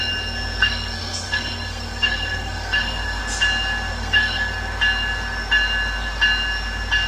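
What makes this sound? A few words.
locomotive bell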